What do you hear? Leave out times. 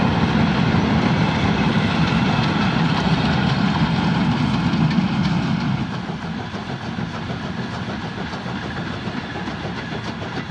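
BR 38 steam locomotive and its train of passenger coaches running past close by, with the coaches' wheels rattling over the track.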